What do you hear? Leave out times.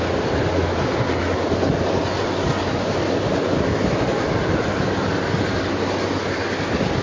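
Excursion train's passenger coach rolling along the track, heard from an open window: steady wheel-and-rail noise.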